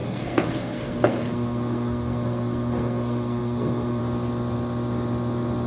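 Three footsteps on stairs, evenly spaced about two-thirds of a second apart, then a steady electrical hum.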